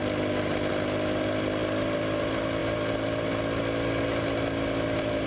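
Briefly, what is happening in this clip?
Junior sprint car's engine running hard at racing speed, heard from a camera mounted on the car.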